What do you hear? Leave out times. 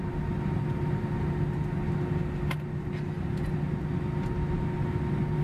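Airbus A319 cabin noise during taxi, heard from a window seat over the wing: the jet engines at low taxi power make a steady drone with a constant hum and a higher whine.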